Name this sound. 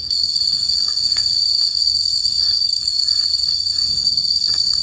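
insects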